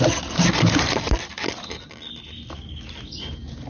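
Knife cutting into a firm Grammatophyllum speciosum (giant orchid) pseudobulb: faint, irregular scraping and crackling in the first half, with one sharp click about a second in.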